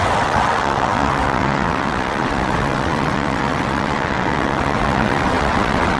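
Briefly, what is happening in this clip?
Steady road traffic noise from cars and vans driving along a wet road, tyres on wet tarmac mixed with engine noise.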